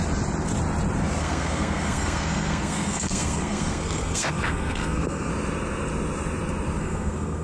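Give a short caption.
Combine harvester's diesel engine and threshing machinery running steadily while cutting chickpeas, a constant low drone with a steady hum.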